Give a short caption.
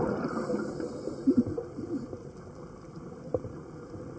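Scuba regulator breathing heard underwater.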